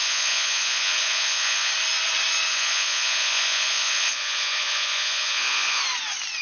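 Electric drill spinning a three-stone cylinder hone inside the oiled cast-iron bore of an XUD9 diesel engine block: a steady motor whine over the rasp of the stones on the cylinder wall as the bore is honed to a crosshatch finish. Near the end the drill is let off and its pitch falls as it winds down.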